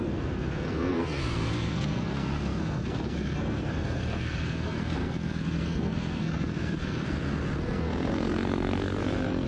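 Dirt bike engine running under way on a motocross track, recorded close up by the bike's onboard camera. The engine note rises and falls as the rider works the throttle and gears, with a clear climb and drop about a second in and another climb near the end.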